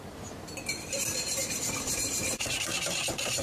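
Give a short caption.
Wire whisk beating egg yolks in a glass bowl.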